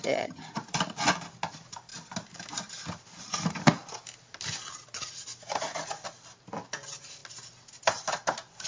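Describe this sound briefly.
Thin wooden craft pieces clicking and knocking against each other and the table as a small shelf box is handled and its dividers fitted. The knocks come irregularly.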